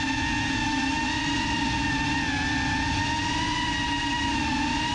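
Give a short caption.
FPV racing quadcopter's brushless motors whining steadily as it cruises, recorded by its onboard camera.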